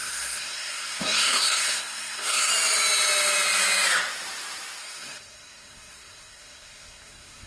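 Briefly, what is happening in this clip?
Workshop sounds during steam-bending preparation of oak. A steady hiss of steam comes from a steam generator.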